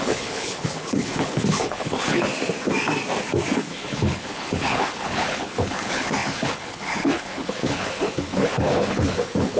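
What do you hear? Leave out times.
Soft, irregular taps and thumps of a baby crawling, hands and knees on carpet and wooden floor, with faint breathy sounds from the baby.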